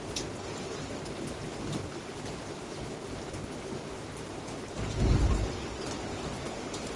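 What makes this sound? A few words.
rain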